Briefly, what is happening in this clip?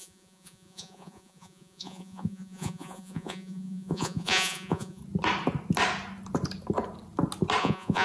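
Thick yellow slime squeezed out of a soft plastic squeeze bottle into a bowl of slime: irregular wet clicking and crackling as the slime squelches out of the nozzle and the bottle is pressed.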